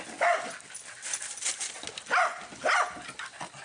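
Corgis barking in play while chasing each other: three short, sharp barks, one near the start and two close together a little past the middle.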